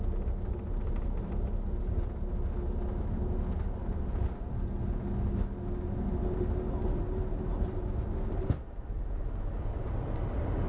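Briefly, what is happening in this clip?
Flight-deck noise of a CRJ900 taking off.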